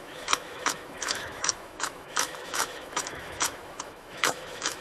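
Hand-twisted pepper mill grinding peppercorns, a regular ratcheting click about two to three times a second.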